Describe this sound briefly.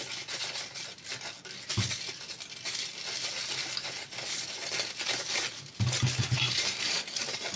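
Crackling, scraping and tearing as the blown Yamaha subwoofer driver's paper cone and burnt voice coil are pulled apart by hand.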